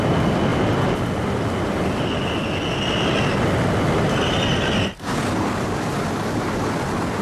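High-speed Shinkansen train pulling slowly into a covered station platform: a steady rolling rumble, with a high whine that comes and goes. The sound breaks off abruptly a little over four and a half seconds in and carries on as similar steady train noise.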